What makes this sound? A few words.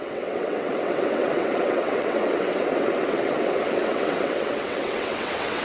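rushing noise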